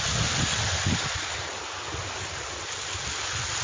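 Steady rush of irrigation water pumped from a borewell, with wind buffeting the microphone in gusts.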